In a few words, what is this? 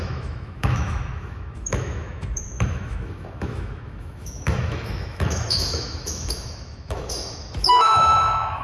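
basketball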